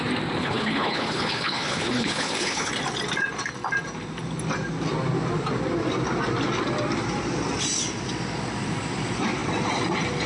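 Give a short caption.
Heavy diesel construction machinery working, with uneven knocks and clanks over engine noise.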